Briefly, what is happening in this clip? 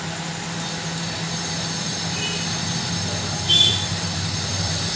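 Steady low hum of a running fan or blower motor, with a few light clicks and taps here and there.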